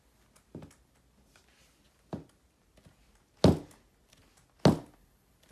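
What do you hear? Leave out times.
Chunky block-heeled platform boots stepping and stomping on a hard floor.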